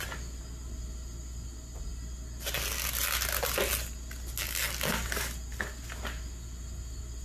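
Crinkling and rustling, like packaging being handled, as raw sausages are taken out and laid into a cold cast-iron skillet, with a few soft knocks. It starts about two and a half seconds in and lasts about four seconds. The pan is still cold, so nothing sizzles.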